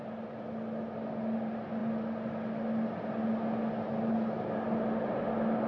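Steady engine-like mechanical drone with a constant low hum, growing somewhat louder about halfway through.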